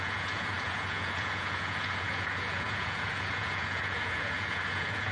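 Steady low running of the convoy's engines, a coach and cars crawling at walking pace, as a continuous hum under a steady background hiss.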